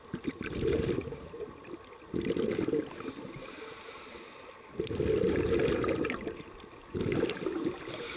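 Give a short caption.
Scuba diver's exhaled bubbles from a regulator heard underwater.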